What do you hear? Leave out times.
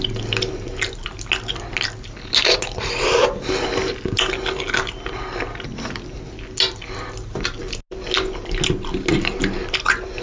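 Close-miked chewing and wet smacking mouth sounds of a person eating mutton curry and rice by hand, in irregular clicks and smacks.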